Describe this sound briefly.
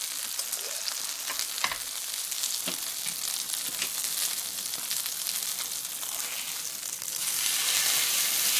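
Chicken breasts frying in hot oil in a pan: a steady sizzle with scattered sharp clicks and pops.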